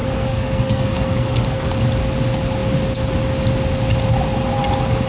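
Typing on a computer keyboard: faint, irregular key clicks over a low steady hum.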